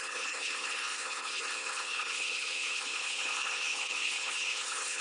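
Blow dryer running steadily, a constant hiss of blowing air.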